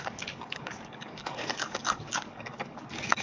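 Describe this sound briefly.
Close-miked eating sounds of two people eating pakhala bhata, fermented watered rice, by hand: irregular wet chewing, lip-smacking and squelching as the rice is mixed with the fingers.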